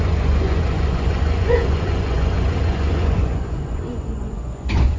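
Subaru Outback's flat-four engine idling, a low even hum with a hiss over it that fades away about three and a half seconds in. A single knock near the end.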